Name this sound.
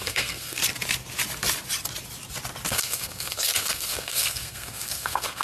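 paper pages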